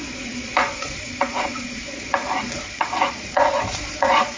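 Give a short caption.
A metal spoon stirring garlic and ginger frying in oil in a nonstick frying pan.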